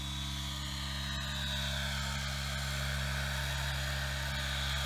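Align T-Rex 700E electric RC helicopter flying low: a steady rotor hum under a high electric-motor whine that sags and then comes back up in pitch.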